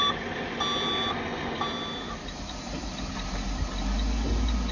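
A vehicle's reversing alarm beeping three times, about once a second, then stopping. A low rumble grows louder near the end.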